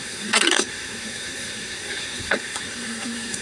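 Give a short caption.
Metal kitchen utensils clinking.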